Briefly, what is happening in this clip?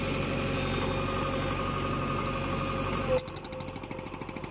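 JCB 3DX Xtra backhoe loader's diesel engine running.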